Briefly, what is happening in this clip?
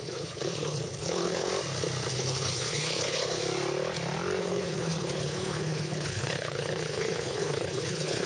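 Several dirt bike engines running steadily and loudly as a line of off-road motorcycles rides along a trail.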